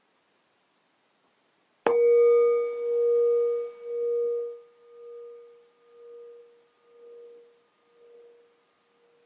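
A singing bowl struck once about two seconds in. It rings with one clear tone and fainter higher overtones, the sound pulsing about once a second as it slowly fades.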